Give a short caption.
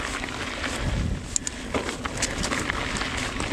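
Giant Trance X mountain bike riding fast down a dirt trail: wind rushing over the action camera's microphone, tyres rolling over the ground, and frequent short knocks and rattles as the bike hits bumps.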